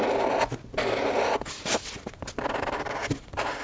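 A Sakura Micron fineliner pen scratching across vellum drawing paper in several quick strokes, each under a second, with brief pauses and a few light ticks between them as the pen is lifted and set down.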